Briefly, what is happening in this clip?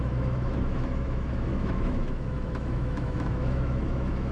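Massey Ferguson 5445 tractor's 4.4-litre Perkins four-cylinder common-rail diesel running steadily as it drives, with a steady whine that wavers slightly in pitch over a deep engine hum.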